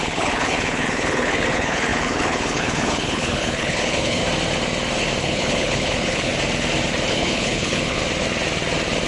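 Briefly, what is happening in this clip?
Single-cylinder diesel engine of a tak tak, a two-wheeled farm tractor, running steadily under way in gear.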